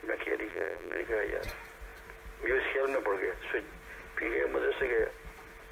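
Speech only: a man speaking in three short phrases with pauses between them. A faint steady hum can be heard in the pauses.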